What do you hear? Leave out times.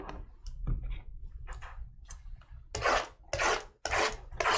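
Cardboard trading-card boxes being handled: cardboard sliding and rubbing against cardboard.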